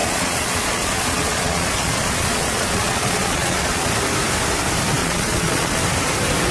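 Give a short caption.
Mountain-stream waterfall pouring over rock: a loud, steady rush of falling water.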